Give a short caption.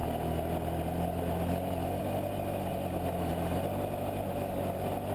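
Can-Am Outlander 650 XMR ATV's V-twin engine running under load on a trail climb. The engine note rises and falls with throttle.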